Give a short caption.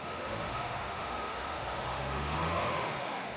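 Tata Punch's 1.2-litre three-cylinder petrol engine, the older pre-2023 version, revved from idle with the bonnet open.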